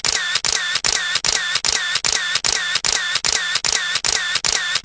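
Camera shutter clicking over and over in an even rhythm, about two and a half clicks a second, each a sharp snap with a short tail.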